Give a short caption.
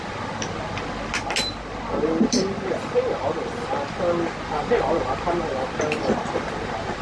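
Badminton string being woven by hand through a racket on a stringing machine, with scattered sharp clicks and ticks of string against string, frame and metal clamps.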